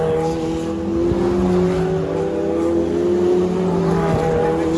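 A string of sports race cars passing close by one after another, their engines at high revs and rising in pitch as they accelerate along the straight.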